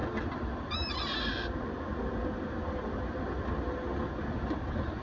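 Steady road noise from riding a motorcycle: engine running and wind rushing on the microphone. About a second in there is a brief high warbling sound.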